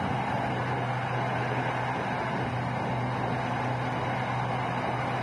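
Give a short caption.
SRT Red Line electric commuter train running at steady speed, heard inside the passenger car: an even running noise with a constant low hum.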